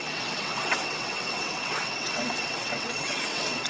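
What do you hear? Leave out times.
A steady high-pitched insect drone holding one pitch throughout, with a few faint sharp clicks scattered through it.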